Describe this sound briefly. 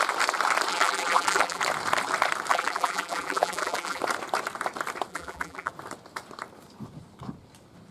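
Audience applauding, many hands clapping together; it starts just after the opening, holds steady.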